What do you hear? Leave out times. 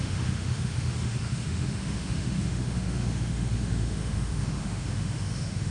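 Steady outdoor background noise with a low rumble and an even hiss, with no single distinct sound standing out.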